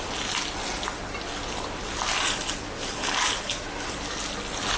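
A hand kneading and squishing a wet mixture of mashed foli fish, chopped onion, green chilli and coriander: soft, irregular squelching.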